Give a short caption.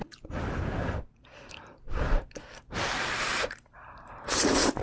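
Close-miked eating: ramen noodles and rice cakes in spicy tteokbokki sauce being slurped and chewed. Wet chewing clicks run throughout, with a few longer slurps.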